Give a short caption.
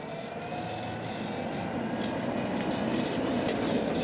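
Bv206 tracked vehicle approaching and driving close by.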